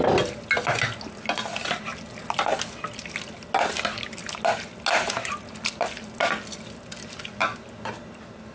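A wooden spoon stirring and tossing minced-chicken larb in a stainless steel mixing bowl. Irregular scrapes and knocks of the spoon against the bowl come about once or twice a second. The loudest cluster falls at the very start.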